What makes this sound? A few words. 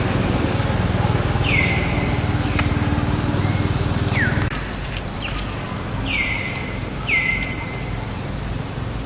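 animal call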